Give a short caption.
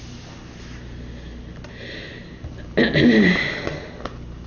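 Coloring-book paper rustling softly as the page is pressed flat.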